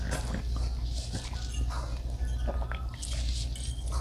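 Close-up chewing and mouth sounds of a person eating a tender bite of tandoori chicken tikka, with small scattered clicks, over a steady low room hum.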